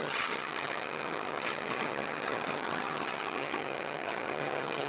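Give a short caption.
Ice hockey rink noise during play: a steady hubbub of the hall with scattered clacks of sticks and puck on the ice.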